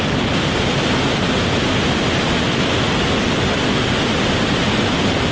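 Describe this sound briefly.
Tiered waterfall cascading over rock ledges.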